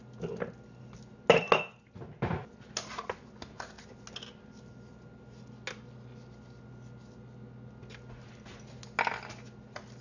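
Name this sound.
dog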